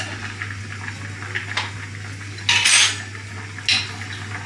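Kitchen knife clinking and scraping against a small plate while cutting butter: a few separate clicks, with one longer scrape about halfway through.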